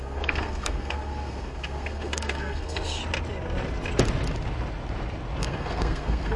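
Mercedes car's engine running at low revs, heard from inside the cabin, with a steady low rumble. Scattered sharp knocks and clicks come through as it rolls over a rough, muddy track, the loudest about four seconds in.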